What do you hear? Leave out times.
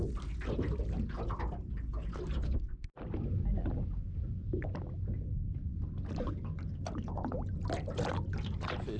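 A few wordless voice sounds, exclamations or laughter, over a steady low rumble of outdoor background noise.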